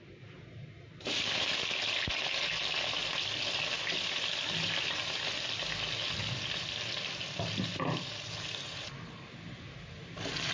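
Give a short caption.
Chopped onion and tomato frying in hot oil with cumin seeds in a metal karahi.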